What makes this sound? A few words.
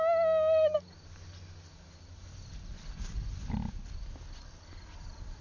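wind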